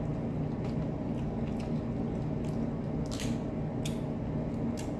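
Shell of a boiled shrimp being peeled by hand: scattered small crackles and clicks, the sharpest about three and a half seconds in. Under them runs the steady hum of a small fan.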